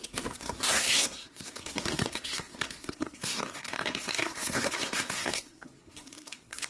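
Paper rustling and crinkling as hands open a manila clasp envelope and slide out a card in a plastic sleeve, with many short crackles, loudest about half a second in, then quieter handling for the last couple of seconds.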